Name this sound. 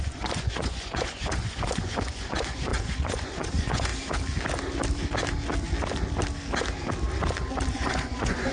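footsteps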